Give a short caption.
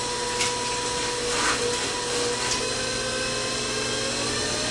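Electric pottery wheel motor running as stiff porcelain is coned up on it.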